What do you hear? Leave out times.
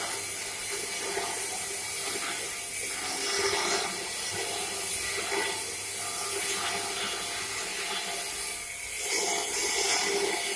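Motor-driven plate rolling machine running: electric motor, V-belt and chain drive turning the steel rollers as a sheet is rolled into a cylinder, a steady noisy whir with a few brief louder hisses.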